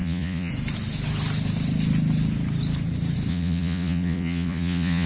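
Steady, high-pitched insect trill, a cricket-like drone holding one pitch throughout, over a steady low rumble.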